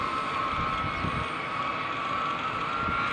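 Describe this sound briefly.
Ilyushin Il-76 four-engine jet transport on landing approach: its turbofans give a steady high whine over a rushing roar that grows louder as the aircraft nears.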